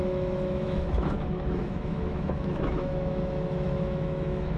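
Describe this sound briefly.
Diesel engine of compact earthmoving equipment running steadily under load, with a steady whine over the engine and scattered clanks and knocks of metal.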